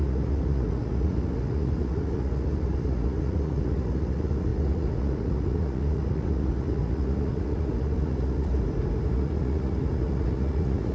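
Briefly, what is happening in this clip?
Steady low rumble of airflow and engine noise inside the cabin of an Airbus A220-300 on final approach, heard from a window seat beside the wing-mounted Pratt & Whitney PW1500G geared turbofan.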